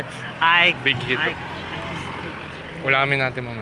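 Speech: a voice calling 'Look at me!' several times, over a steady low hum of road traffic that shows most in the pause between the calls.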